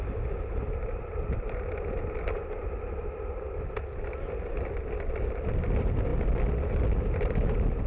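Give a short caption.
Wind rushing over the microphone of a bike-mounted camera.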